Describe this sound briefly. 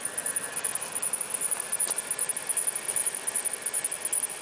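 Squeak from the engine bay of a Range Rover Sport.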